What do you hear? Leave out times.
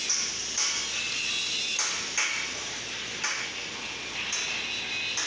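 Repeated light metal-on-steel strikes, each a sharp ringing ping.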